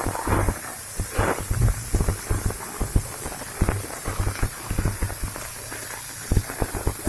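Hot oil crackling and popping irregularly around surmai (kingfish) steaks shallow-frying in a flat pan, with a low hum underneath.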